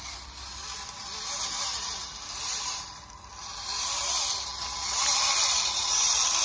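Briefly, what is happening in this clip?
Small electric motor and gearbox of a radio-controlled scale truck whirring in bursts, cutting off abruptly several times and starting again as the throttle is worked.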